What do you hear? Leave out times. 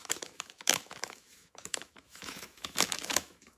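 Plastic marshmallow bag crinkling in irregular bursts as hands rummage in it and pull marshmallows out.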